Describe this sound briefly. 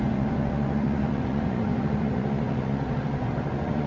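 A steady low droning hum that holds the same pitch throughout.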